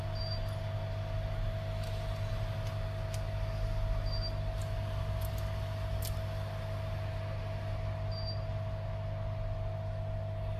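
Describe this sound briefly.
Steady hum of a hot air rework station's blower, with a constant whining tone. Over it come clicks and knocks as the metal helping-hands clamp and the phone are handled.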